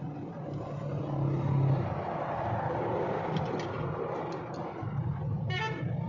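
Motor traffic going by: a vehicle's rushing noise swells and fades over a steady low engine hum, with a short horn toot about five seconds in. A few light metallic clicks come from a screwdriver working at a steel drum-brake shoe.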